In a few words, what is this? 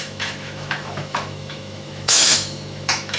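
air rifle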